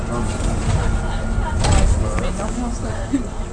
Agn s at work Gabriel Foré RadioFreeRobots